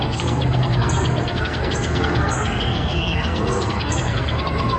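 Insects chirping outdoors: a short high chirp about every three-quarters of a second over a fine fast trill, with a faint bird call or two in the background.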